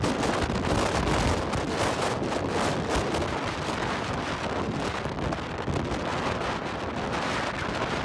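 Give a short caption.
Strong, gusty squall wind from a hurricane's outer band buffeting the phone's microphone, with breaking surf underneath.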